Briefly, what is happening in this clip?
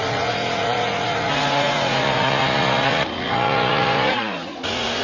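Gas chainsaw running at high revs, cutting through a weathered timber beam to take off its rotten end. The engine pitch sags each time the chain bites into the wood and climbs back as it frees up, several times over.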